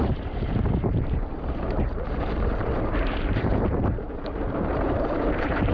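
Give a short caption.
Wind buffeting the microphone while a mountain bike rides a wet trail, with steady low rumble from the ride and many small knocks and rattles over rough ground.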